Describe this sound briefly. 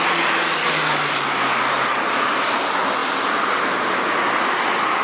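Road traffic on the overpass: steady tyre and engine noise.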